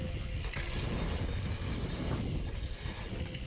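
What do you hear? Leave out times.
Wind buffeting the microphone of a head-mounted camera while riding a BMX bike down a dirt jump line, with tyres rolling on packed dirt.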